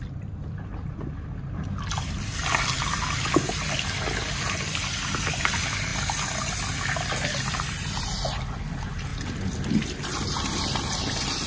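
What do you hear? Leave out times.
Salon shampoo-bowl hand shower spraying water through wet hair, the water splashing into the basin as the hair is rinsed.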